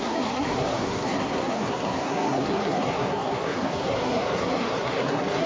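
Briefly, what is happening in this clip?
JR Freight EF66 electric locomotive hauling a container freight train through the station without stopping.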